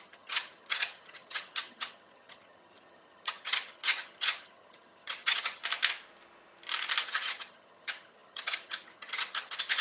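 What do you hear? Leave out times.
Cyclone Boys 3x3 speedcube being turned fast during a timed solve.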